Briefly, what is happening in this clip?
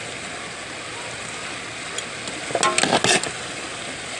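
Knife and plastic plate knocking on a wooden cutting board while fried chicken is being cut up.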